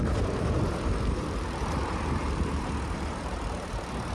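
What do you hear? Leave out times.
Wind rumbling on the microphone of a moving road bike, with road traffic going by.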